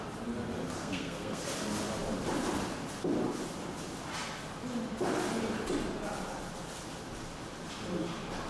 Poznan, Wielkopolski Square, Passport office - waiting room
Poznań, Poland